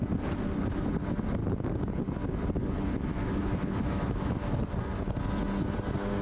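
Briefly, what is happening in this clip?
Jet ski engine running steadily under way, its engine note wavering now and then, under heavy wind noise on the microphone.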